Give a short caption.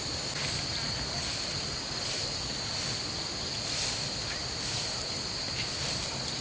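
Straw broom sweeping a concrete floor in repeated soft strokes, over a steady high-pitched insect drone.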